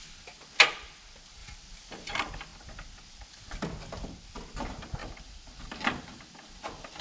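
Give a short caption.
Wooden sliding barn door and its overhead track hardware being worked on by hand: scattered knocks, clicks and scrapes.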